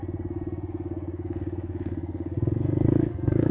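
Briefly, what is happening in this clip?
Small ATV engine running steadily while riding a trail, with two louder stretches as the throttle opens.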